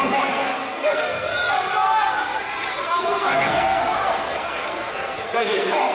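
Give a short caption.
Voices shouting and calling out almost without a break around a karate sparring bout, the words not clear, with a few thuds mixed in.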